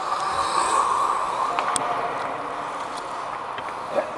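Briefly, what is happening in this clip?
Indoor ice rink ambience picked up by a referee's helmet camera.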